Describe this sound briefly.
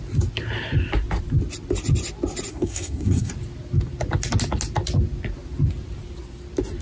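Wooden pencil writing numbers on paper: faint, short scratching strokes in irregular bursts with brief pauses between.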